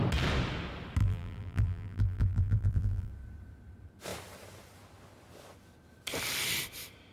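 A volleyball slams onto a wooden gym floor and bounces, the bounces coming quicker and fainter until it settles. A short rushing noise comes near the end.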